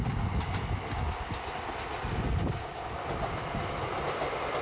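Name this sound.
train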